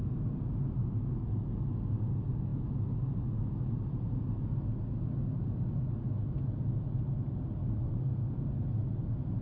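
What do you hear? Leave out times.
Steady cabin noise of an Emirates Airbus A380-800 in flight: an even, deep rumble of engines and airflow, with a few faint clicks.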